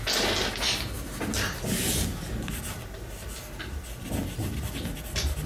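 Pencil scribbling on notebook paper: a run of short, irregular scratchy strokes.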